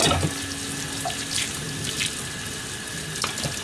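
Hands squishing and shaping raw ground-meat patty mixture over a stainless steel bowl, with a sharp knock just after the start and a few light clicks, over a steady background hiss.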